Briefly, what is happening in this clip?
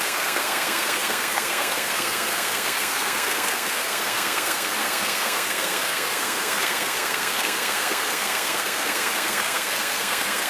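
Small brook running over rocks: a steady rush of water.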